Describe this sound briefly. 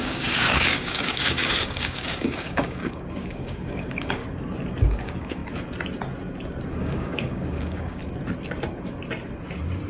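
Close-up chewing and biting of a mouthful of cheesesteak sandwich.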